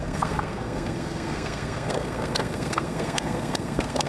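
Hot oil in a deep fryer sizzling, with scattered sharp crackles and pops over a steady low hum.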